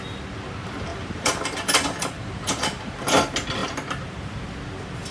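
Metal clicks and rattles from the steel vise of a mini cut-off saw as a steel workpiece is clamped, in several short bursts from about one and a half seconds in until about four seconds in. The saw's motor is not running.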